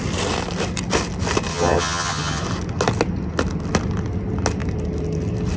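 A pine cone pressed and rubbed against inflated plastic packaging, poking small holes in it. The plastic crinkles and scratches, with a handful of sharp clicks, most of them between about two and a half and four and a half seconds in.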